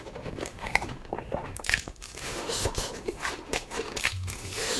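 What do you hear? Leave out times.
Close-miked eating: a person biting pieces of sauce-glazed chicken off a skewer and chewing them, a continuous run of small clicks and crunches.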